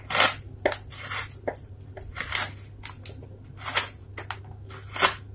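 A hand-pushed woodcarving chisel making a series of short, faint cuts into wood, about one a second, as it carves the ends of fur strands on a relief.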